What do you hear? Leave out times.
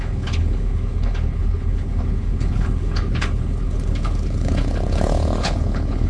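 Heavy truck engine idling steadily.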